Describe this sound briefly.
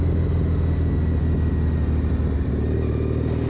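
Triumph Thruxton's parallel-twin engine running at speed, its revs rising and dropping several times with throttle and gear changes, over steady wind rush.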